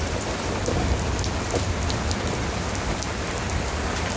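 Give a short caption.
A sudden heavy rain shower falling steadily, with a dense hiss and many small, sharp ticks of drops striking hard surfaces.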